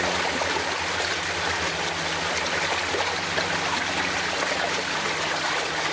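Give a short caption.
Fast-flowing forest stream rushing steadily.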